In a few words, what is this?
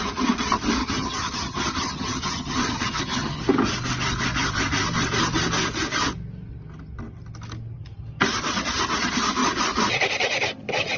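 abrasion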